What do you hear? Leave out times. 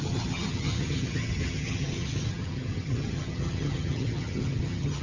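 Freight cars rolling past on the track: a steady, loud rumble of steel wheels on rail from covered hoppers and tank cars.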